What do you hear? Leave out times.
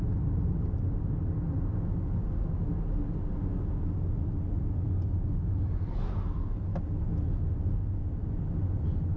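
Car engine and tyre road noise heard from inside the cabin while driving: a steady low rumble.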